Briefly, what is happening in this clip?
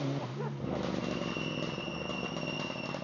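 Rally car engines at full throttle as cars pass one after another, among them a Ford Fiesta: revs climbing and dropping sharply again and again through gear changes.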